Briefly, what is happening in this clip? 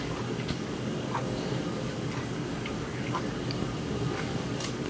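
A person chewing a mouthful of cake, faint.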